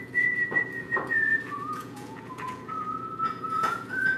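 A person whistling a tune, a single clear tone stepping up and down between notes. A few sharp clicks come from a wire whisk knocking against a stainless steel pot as the cheese sauce is stirred.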